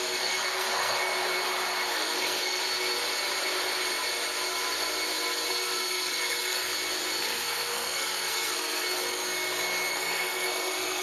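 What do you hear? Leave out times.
Electric 450-size RC helicopter flying, its motor and rotors giving a steady high whine over a hiss.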